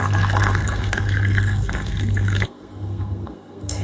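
Water poured from a glass kettle into a mug over a tea bag, filling it. Stops abruptly about two and a half seconds in.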